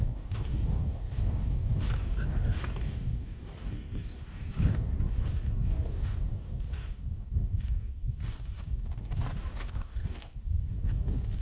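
Footsteps of a person walking over dirt and grass, irregular soft steps, with wind rumbling on the microphone.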